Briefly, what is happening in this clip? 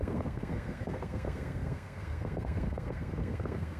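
Open-top vehicle driving slowly, its engine a steady low hum, with wind buffeting the microphone in irregular crackles.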